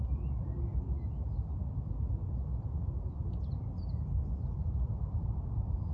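Wind buffeting the microphone in a steady low rumble, with scattered short chirps of birdsong.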